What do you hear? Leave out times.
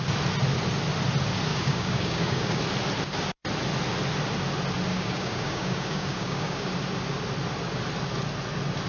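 Steady hiss of rain falling on wet ground, with a low steady hum underneath.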